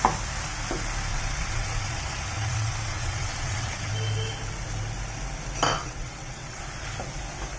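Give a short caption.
Mushrooms frying and sizzling in masala in a non-stick kadai while a wooden spatula stirs, scraping and knocking against the pan.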